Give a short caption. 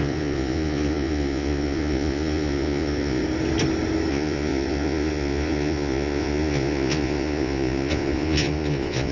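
Diesel engine of heavy earthmoving machinery running steadily, a constant whine over a low rumble.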